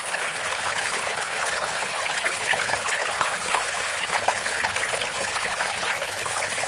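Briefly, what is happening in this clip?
Steady running water, trickling and splashing, with a constant level throughout.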